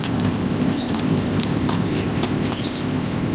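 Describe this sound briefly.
Hedgehog chewing peanuts.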